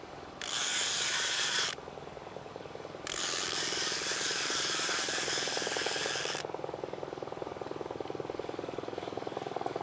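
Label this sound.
fishing reel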